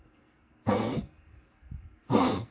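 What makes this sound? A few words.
dog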